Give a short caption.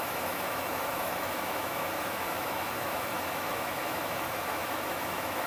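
Steady in-flight noise inside a jet aircraft: an even roar of engines and rushing air.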